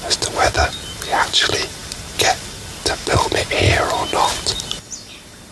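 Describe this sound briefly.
Hushed, whispered speech: short breathy phrases with pauses between them.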